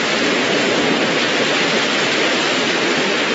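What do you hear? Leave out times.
Ocean surf washing onto a beach.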